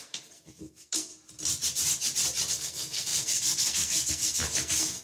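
A small plastic clothes hanger, used as a scraper, rubbed in quick back-and-forth strokes against a bathtub's surface to scrape off hard water deposits and soap scum. The scraping starts about a second in, just after a single sharp tap, and keeps up a fast, even rhythm.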